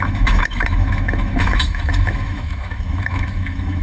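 Off-road vehicle's engine running with a steady low rumble inside the cabin, with knocks and rattles as it jolts over a rough dirt track. A loud clatter comes about half a second in, and lighter knocks follow.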